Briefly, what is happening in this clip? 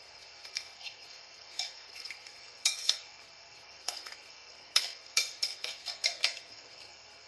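A metal spoon clinking and scraping against a glass mixing bowl while a salad is tossed.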